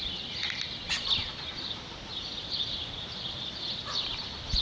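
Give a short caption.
Squirrel chattering in quick runs of short, high calls.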